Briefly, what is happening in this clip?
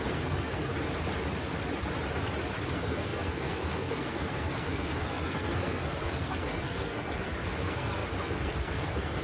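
Pond water draining out through a dug trench, running and splashing steadily past the backhoe bucket as the pond empties.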